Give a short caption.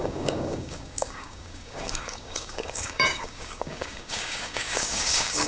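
Close-miked eating sounds of two people eating spicy instant noodles.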